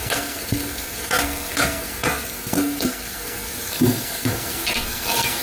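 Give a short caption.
Sliced onions frying in hot oil in a large aluminium pot, a steady sizzle, with repeated sharp clicks and scrapes of a metal spatula against the bowl and pot as the onions are pushed in and stirred.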